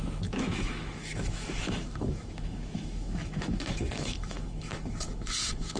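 Irregular soft thumps, scuffs and rustles of a kitten pouncing and tumbling on carpet while grappling a feather boa toy, with a brief hissing rustle near the end.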